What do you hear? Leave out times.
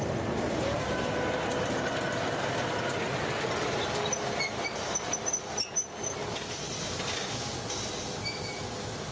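Railway sounds.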